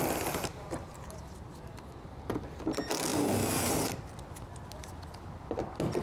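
Cordless impact driver with an 8 mm socket running in two bursts of about a second each, backing out the small screws that hold the underbody panel.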